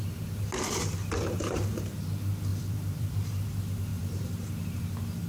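A homemade monkey fist on a cord smacks into a cardboard box with one sharp hit about a second in. The box then knocks and scrapes across asphalt for about a second, over a steady low hum.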